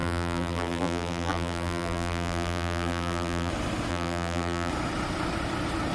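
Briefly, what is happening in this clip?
Heavy diesel engine running steadily at a constant speed.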